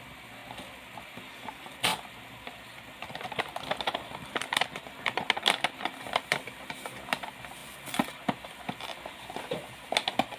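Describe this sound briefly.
A cardboard toy box with a clear plastic front being handled and opened by hand: irregular clicks, crackles and scrapes of the packaging.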